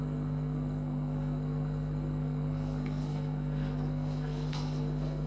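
Steady low electrical hum, with a few faint soft rustling noises in the second half and one sharp click a little under four and a half seconds in.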